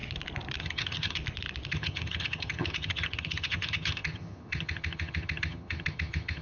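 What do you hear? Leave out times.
Fast, steady typing on a 60% mechanical keyboard with vintage Cherry MX Brown switches on a polycarbonate plate, GMK keycaps and 30A O-rings: a dense stream of keystroke clacks with brief pauses.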